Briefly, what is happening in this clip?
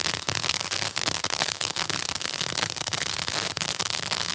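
Black Cat Tropical Thunder fireworks cake going off: a dense, continuous crackling with rapid pops and shots.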